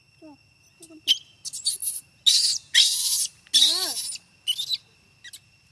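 Baby macaque crying in fear: a few faint squeaks, then a run of loud, harsh, high-pitched screams in several bursts, the longest in the middle, with a wavering pitched cry after it.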